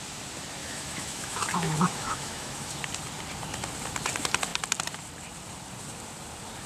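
Schnauzer puppies in rough play: a couple of short yips about two seconds in, then a quick rattling run of sharp clicking sounds around four to five seconds in.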